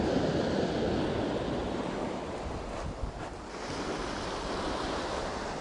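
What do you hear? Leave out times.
Surf washing onto a beach, swelling and easing, with wind gusting across the microphone.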